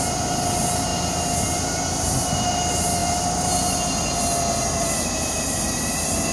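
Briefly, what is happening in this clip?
Roboflail 1 remote-control tracked slope mower running steadily under load as its flail cuts through thick, dense scrub grass. It makes a continuous drone with a high whine that wavers slightly in pitch.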